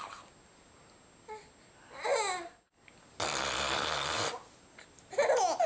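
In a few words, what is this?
baby laughter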